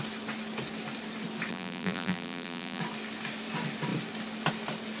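Quesadilla frying on medium in olive oil in a non-stick frying pan: a faint, steady sizzle with a few small crackles about two seconds and four and a half seconds in.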